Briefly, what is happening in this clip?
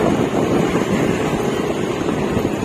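Wind rushing over the microphone while riding a motorised two-wheeler, a steady noise with the vehicle's engine and road noise underneath.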